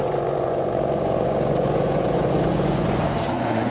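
AH-64 Apache attack helicopter hovering, its turbine engines and rotor running with a steady hum made of several held tones.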